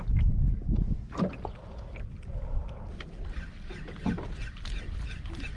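Water lapping and sloshing against the hull of a small boat adrift at sea, with heavy low rumbles of wind buffeting the microphone about half a second to a second in.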